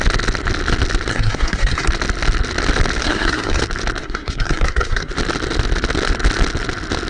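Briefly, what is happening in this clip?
Go-kart driving at speed, its motor running continuously, heard from a camera mounted on the kart with heavy rumble underneath.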